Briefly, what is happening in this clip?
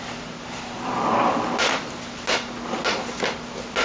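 Children playing with a ball on a parquet floor.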